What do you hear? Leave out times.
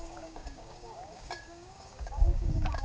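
Indistinct background chatter of hiking companions while walking through tall grass, with a few light clicks.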